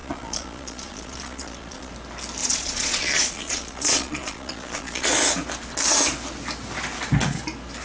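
Close-up eating sounds of a mouthful of boiled pork (bossam) with green onion kimchi. A few seconds in comes a run of wet biting and chewing noises, and there is a single low thump near the end.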